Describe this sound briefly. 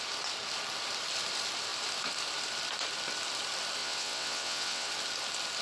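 Diced onions and carrots sizzling steadily as they fry in a non-stick wok.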